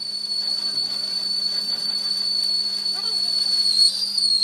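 Metal lathe starting up and turning a steel disc: a loud, steady high-pitched whine over a low hum, the whine wavering briefly near the end.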